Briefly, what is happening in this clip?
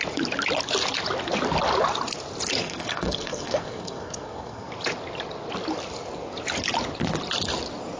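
Canoe paddle strokes in calm river water.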